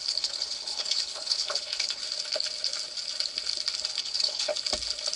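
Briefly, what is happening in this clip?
Underwater ambience picked up by a camera on a speargun: a steady, dense crackle of tiny clicks from the rocky seabed.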